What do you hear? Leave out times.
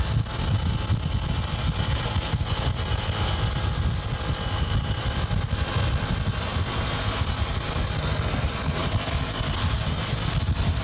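A motorcycle cruising at highway speed, heard from a vehicle pacing it, under steady road and wind noise.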